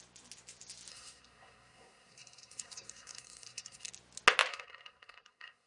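A handful of small dice rattling as they are shaken, then thrown into a clear plastic dice tub, landing with one loud clatter about four seconds in and skittering briefly.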